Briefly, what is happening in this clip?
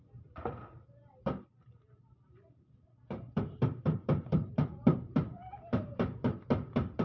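Rapid hammering.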